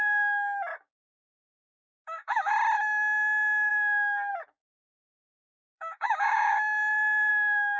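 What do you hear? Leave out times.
Rooster crowing.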